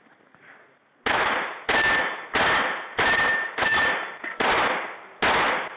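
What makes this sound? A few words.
handgun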